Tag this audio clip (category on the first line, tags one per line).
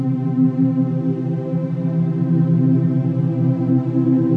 Soundscapes > Other
heaven
ambient